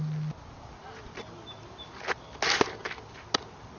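A pitched softball smacking into a catcher's mitt on a dirt softball field: a few short, sharp knocks, the loudest a little past halfway through.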